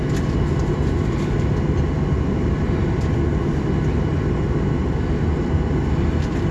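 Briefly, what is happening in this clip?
Steady cabin noise of a Boeing 737-800 taxiing on its CFM56 engines at low thrust.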